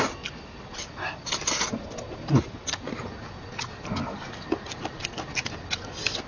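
Close-up eating sounds: wet chewing and lip-smacking on chicken feet, with many irregular short clicks and a few louder smacks near the start and a little under two seconds in.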